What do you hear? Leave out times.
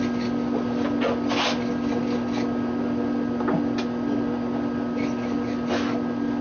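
A steady electrical hum with scattered faint clicks and taps of small parts and tools being handled while he gets ready to solder a wire to a new BNC connector.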